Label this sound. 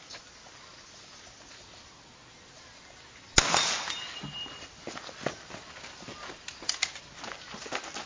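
gunshot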